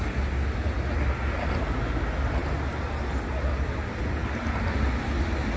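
Steady outdoor background noise of a crowded tailgating parking lot: an even hiss over a low, unsteady rumble.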